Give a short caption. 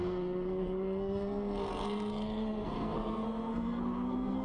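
Porsche 911 GT3 RS's naturally aspirated flat-six under hard track driving, heard from inside the cabin.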